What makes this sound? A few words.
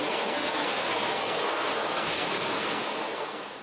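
pressure washer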